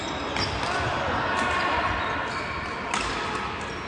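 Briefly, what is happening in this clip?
Badminton doubles rallies in a large echoing sports hall: repeated sharp clicks of rackets striking the shuttlecock and footfalls on the wooden court, with voices and chatter from players around the hall.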